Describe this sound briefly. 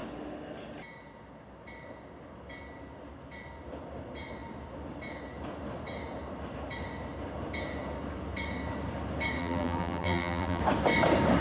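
Amtrak Downeaster passenger train coming through a station.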